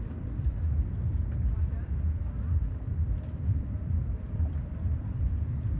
Insel der Jugend, Berlin, Deutschland - at the river Spree, weekend city hum
at the river Spree bank, Insel der Jugend (youth island). city hum, party boats, light waves. a typical summer weekend ambience river side. actually not very pleasant.
(Sony PCM D50, DPA4060)
Berlin, Germany, 18 July 2015